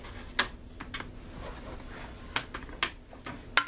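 A string of sharp, irregular clicks and light taps, about eight in all, some in quick pairs, from things being handled on the kitchen counter.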